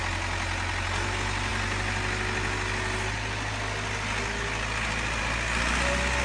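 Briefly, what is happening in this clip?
A 1/14 metal RC Caterpillar 973D track loader model running.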